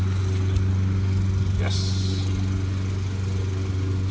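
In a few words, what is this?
vehicle engine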